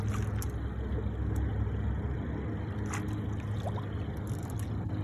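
A motor running with a steady low hum, with a few faint, brief chirps over it.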